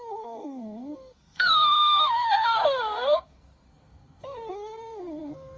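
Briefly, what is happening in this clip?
Shiba Inu puppy whining in long, drawn-out whines, three in a row that each slide down in pitch.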